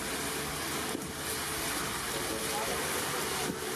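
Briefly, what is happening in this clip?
A boat under way: a motor running steadily, mixed with wind and water noise.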